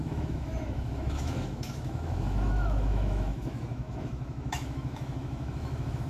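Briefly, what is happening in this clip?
Diesel engine of a Mitsubishi Fuso 220PS 6x4 dump truck working under load as it crawls through deep mud ruts. It is a low engine throb that swells and eases as the driver works the throttle.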